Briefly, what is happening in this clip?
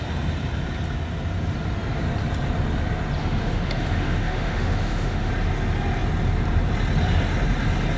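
Steady low rumble of a car's engine and tyres heard from inside the cabin while driving slowly.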